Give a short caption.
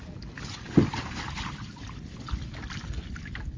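Water sloshing quietly around a mesh fish-trap net being handled in shallow floodwater.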